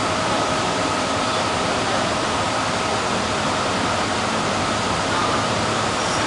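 CSR Qingdao Sifang SFM04 subway train running at speed, heard from inside the car: a steady, even roar of wheels on rail with a faint whine that fades away in the first two seconds or so.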